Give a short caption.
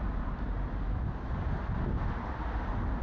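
Steady outdoor noise of road traffic on a nearby street, with wind on the microphone and a few low thumps.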